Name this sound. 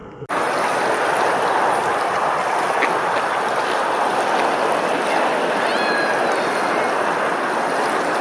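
water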